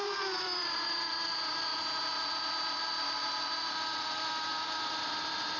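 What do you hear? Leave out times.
iFlight Titan DC5 5-inch FPV quadcopter's brushless motors and propellers whining in flight, heard from its onboard camera.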